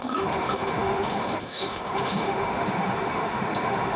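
Metal spatula scraping and stirring whole spices being dry-roasted in an aluminium kadai, in short strokes for about two and a half seconds, then stopping. A faint click near the end.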